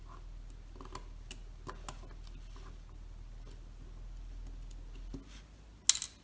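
Fine metal tweezers working small parts of a Synchro-Compur leaf shutter, giving a few faint scattered ticks, then one sharper, louder click a little after six seconds in.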